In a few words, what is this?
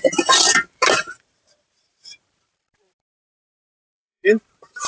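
bricks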